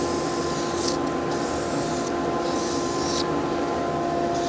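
Wood lathe and dust extractor running with a steady hum of several tones, while abrasive paper rubs on the spinning wooden bottle stopper blank, adding a hiss that comes and goes.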